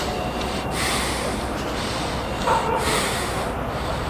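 A person breathing heavily through the nose: three long, noisy breaths, like someone upset and holding back tears.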